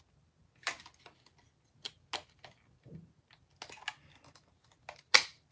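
Hard plastic parts of a Ryusoulger Kishiryu dinosaur toy clicking and snapping as they are handled and clipped together: a dozen or so short, irregular clicks, the loudest a little over five seconds in.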